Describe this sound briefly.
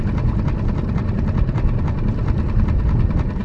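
Small outboard motor on a fishing skiff running steadily at low speed, a continuous low rumble.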